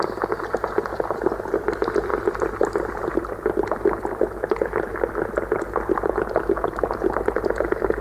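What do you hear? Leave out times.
Amplified bubbling water in glass vessels, heard as a dense, even crackle of bubbles. Under it runs a steady low hum.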